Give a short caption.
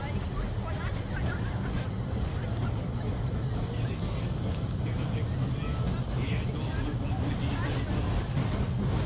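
Mine train roller coaster cars rolling slowly along the track with a steady low rumble, riders' voices chattering over it.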